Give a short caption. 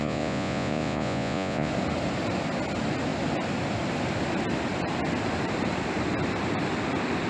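The Mrežnica river rushing steadily as it flows fast and spills over a low cascade.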